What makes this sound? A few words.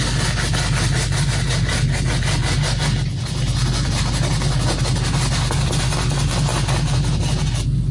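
paintbrush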